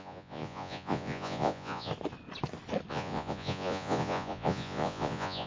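A horse's hooves clip-clopping as it walks, a continuous run of clops.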